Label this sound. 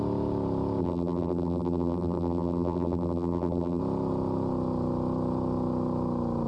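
truck engine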